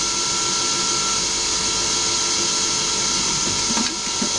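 Hercus PC200 CNC lathe spindle running at 3000 rpm while a 1.5 mm wide parting insert feeds through brass bar: a steady high hiss of cutting over a steady whine. There is a brief click about four seconds in.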